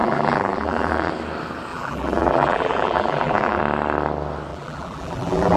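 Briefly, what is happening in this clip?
Scania NextGen S500's straight-six diesel on an open pipe, pulling away hard in three loud pulls with two brief dips between them where it changes up, fading as the truck drives off.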